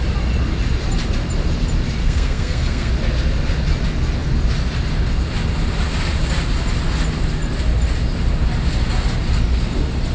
野柳地質公園, New Taipei City - Outside the restaurant kitchen
Outside the restaurant kitchen
New Taipei City, Taiwan, 25 June 2012, ~17:00